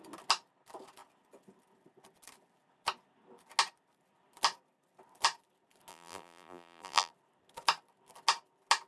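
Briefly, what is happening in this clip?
Kitchen knife cutting broccoli florets on a wooden cutting board.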